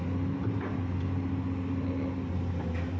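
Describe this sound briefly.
Komatsu PC200-8 excavator's six-cylinder turbo diesel engine running steadily.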